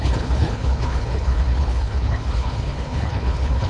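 Indian Railways express sleeper coach heard from inside while the train runs: a loud, steady low rumble with a rushing noise of the moving train.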